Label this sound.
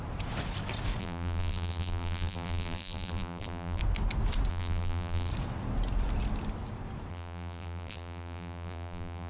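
climbing harness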